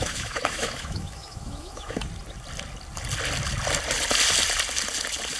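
A dog splashing and wallowing in a shallow muddy pond, faint water sloshing with a louder burst of splashing a little past halfway.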